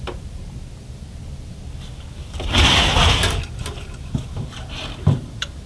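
A short rush of splashing water about two and a half seconds in, over a low steady rumble, with a few light knocks on the boat.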